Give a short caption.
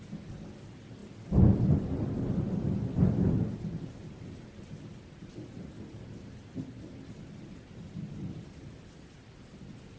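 Thunderstorm.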